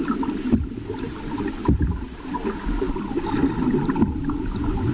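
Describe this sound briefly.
Muffled underwater water noise.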